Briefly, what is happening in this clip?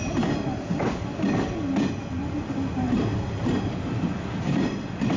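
Electric commuter train moving along the platform with steady running noise and a faint whine.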